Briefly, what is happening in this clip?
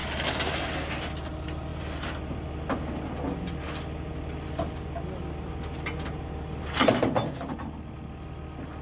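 Idling engine of a rollback tow truck giving a steady low hum, while a steel tie-down chain clanks and rattles against the truck bed as it is hooked and pulled tight over the car's front wheel.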